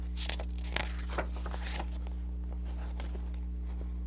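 Pages of a paper picture book being handled and turned: a run of paper rustles and soft taps over the first two seconds, the sharpest about a second in, then only a steady low hum.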